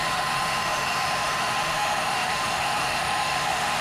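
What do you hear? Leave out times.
1800-watt heat gun running steadily, its fan blowing hot air: an even rush of air with a low hum and a thin high tone under it.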